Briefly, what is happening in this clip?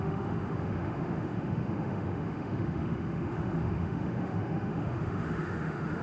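Steady low hum of an Odakyu 70000 series Romancecar GSE electric train standing at a platform before departure, its onboard equipment running.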